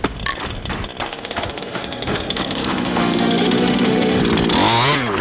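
Small two-stroke engine of a gas-powered 1/5-scale RC Baja buggy running, building to a long steady full-throttle run for about two seconds, then revving up and down in quick blips near the end.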